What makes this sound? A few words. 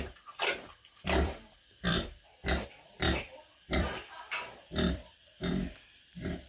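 pig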